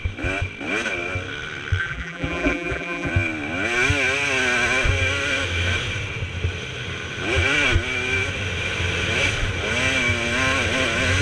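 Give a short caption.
2017 KTM 250 SX two-stroke motocross engine revving hard and backing off again and again as the bike is ridden around a rough dirt track, its pitch climbing and dropping through the gears. Heard up close with wind rushing over the microphone and knocks from the rough ground.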